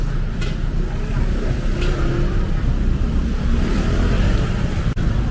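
City street traffic: cars and motorbikes driving past close by, a steady low engine rumble that swells for a couple of seconds midway through.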